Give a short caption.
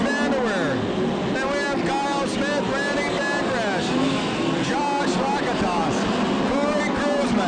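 Pack of midget race cars running on a dirt oval. Several engines rise and fall in pitch as the cars rev through the turns and pass by.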